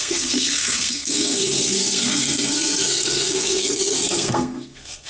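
Bathroom tap running steadily into a sink, then stopping near the end.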